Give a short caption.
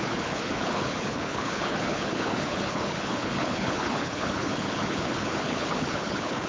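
Steady, dense mechanical din of a row of paper cup forming machines running together.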